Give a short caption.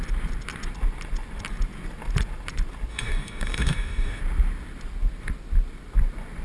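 Snowboard sliding and scraping over packed, tracked-out snow at low speed, heard from a body-mounted action camera, with irregular knocks and a low rumble.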